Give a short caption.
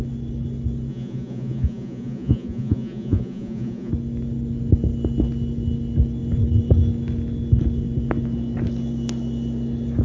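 A steady low hum.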